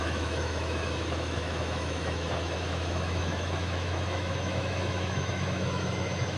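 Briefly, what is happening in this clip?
Caterpillar D6R XL crawler bulldozer's diesel engine running steadily under load as it pushes soil, with its steel tracks running and a steady high whine over the engine.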